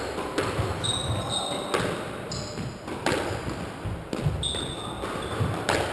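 Squash rally: sharp cracks of the ball off rackets and walls about once a second, with court shoes squeaking briefly on the wooden floor between shots.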